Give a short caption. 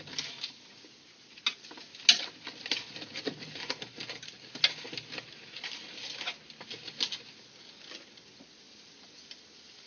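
Scattered metallic clicks and clinks of hand tools as a long wrench on the crankshaft pulley bolt of a Peugeot 206 HDi diesel turns the engine by hand to line up the flywheel timing hole for pegging.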